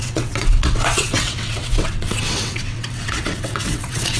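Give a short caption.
Stiff cardstock crinkling and rubbing as the scored tabs of a paper box are folded and creased by hand. It comes as a string of irregular soft clicks and scrapes.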